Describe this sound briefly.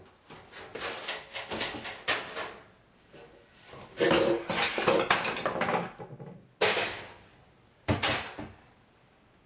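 Irregular knocking and clattering as an over-the-range microwave is handled on its wall-mounting bracket.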